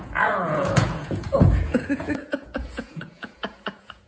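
A Border Terrier puppy making small play noises as it tugs at a feather duster, mixed with a brief human voice and a dull thump. These are followed by an irregular run of light clicks and knocks, about four a second.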